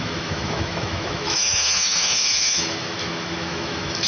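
Tattoo machine running in one burst of a little over a second, switching on and off abruptly, with a high-pitched whine over a buzz.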